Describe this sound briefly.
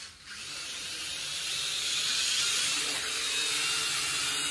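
Toy quadcopter's small electric motors and propellers whining in flight.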